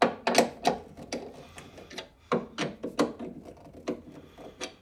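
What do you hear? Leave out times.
Hand-turned socket driver working hex-head bolts into a wooden clamp jaw: a quiet run of irregular metallic clicks and ticks from the socket on the bolt heads and the turning threads.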